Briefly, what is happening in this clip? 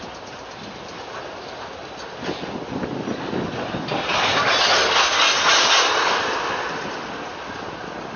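Freight train rolling slowly past, with steady wheel noise and repeated clicks over the rail joints.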